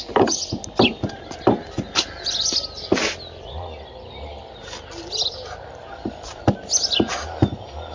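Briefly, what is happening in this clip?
Sharp knocks of a kitchen knife blade against a wooden board as a roll of dough is sliced, with birds chirping throughout.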